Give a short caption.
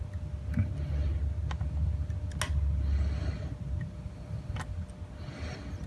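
Lock pick and tension wrench working the serrated pins and spools of a Schlage padlock.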